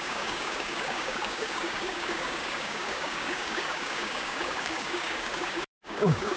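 Steady rushing of a nearby stream. It cuts out abruptly near the end and is followed by a brief, louder sound that sweeps in pitch.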